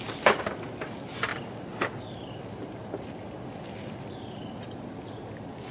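A few knocks and clunks of beehive equipment being handled, the loudest about half a second in as the hive's outer cover is set down on the wooden bench. A couple of short falling bird chirps sound faintly in between.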